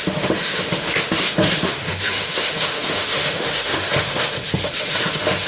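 Thick whole-wheat cake batter being stirred in a plastic bowl: steady wet scraping and squelching with small irregular knocks, one stronger knock about one and a half seconds in.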